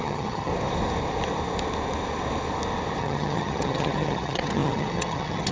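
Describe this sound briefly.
Riding noise on a moving two-wheeler in road traffic: a steady mix of engine, tyre and wind noise.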